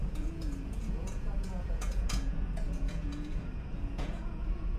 radio, spoken words, alternating with strong roar, no other customers at the moment, kitchen sounds - big pots, boiling waters and noodles ...
18 November 2013, 19:31